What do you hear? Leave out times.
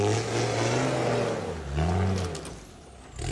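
Land Rover Discovery Td5's five-cylinder turbodiesel engine revving hard in repeated throttle bursts, rising and falling again and again under load on large mud tyres.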